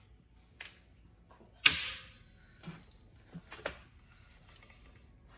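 A few scattered clicks and knocks of metal parts being handled as a dirt bike's front wheel is fitted between the fork legs and its axle put in place. The loudest is a sharp clack about one and a half seconds in.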